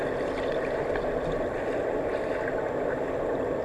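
Swimmers' freestyle strokes and kicks heard underwater in a pool: a steady, muffled rush of churning water and bubbles.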